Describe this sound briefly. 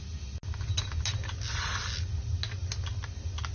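Keyed drill chuck being tightened onto a small wire-wheel brush with a chuck key: a string of small metallic clicks and clacks.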